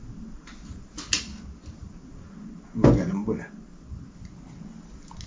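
A few light clicks and taps of objects being handled, with a brief wordless vocal sound from a man about two and a half seconds in.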